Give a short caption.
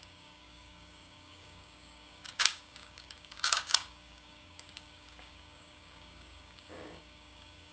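Plastic Megaminx puzzle being turned by hand: clusters of sharp clicks and clacks as its faces snap round, with pauses between turns. A faint steady hum runs underneath.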